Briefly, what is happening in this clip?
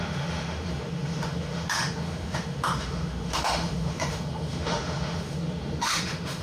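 A handful of sharp clicks and clacks, five in all and irregularly spaced, as a metal can and kitchen utensils are handled, over a steady low hum.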